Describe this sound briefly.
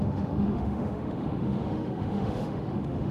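Car running on a wet road, heard from inside the cabin.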